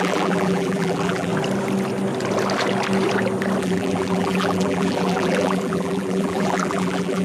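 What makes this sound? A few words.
boat motor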